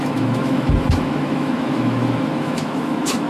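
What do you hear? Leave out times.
Wire-feed welder arc crackling steadily as a bead is run joining a steel pipe column to its top plate, in two runs.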